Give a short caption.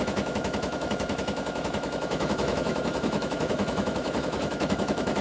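Brother PE800 embroidery machine stitching: a rapid, steady needle clatter, with a thin high whine that drops out a few times and comes back.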